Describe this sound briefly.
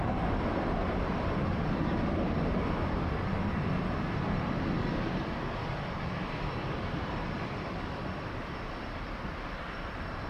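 Jet engines of a departing Boeing 757-300: a broad, steady rumble with slow swells that fades gradually as the aircraft climbs away.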